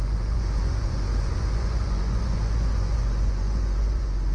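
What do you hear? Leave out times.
Small single-engine light aircraft's engine and propeller running steadily, heard from inside the cockpit along with wind noise during a descending approach.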